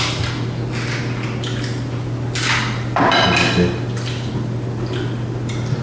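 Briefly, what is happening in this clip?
Shrimp and king crab shells being peeled and picked apart by hand: scattered small crackles and clicks.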